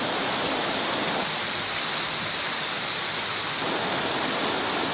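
Steady rush of flowing stream water, an even hiss with no separate splashes or other events.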